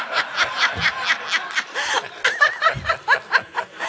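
Audience laughing at a joke: many overlapping chuckles and snickers, in irregular bursts.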